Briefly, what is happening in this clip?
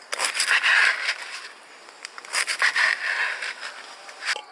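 Knife sawing through crisp fried medu vadai (urad dal fritters) on a wooden chopping board, in three short runs of strokes.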